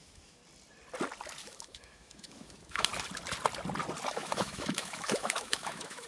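Hooked fish thrashing at the surface of the lake, breaking into continuous splashing about two and a half seconds in.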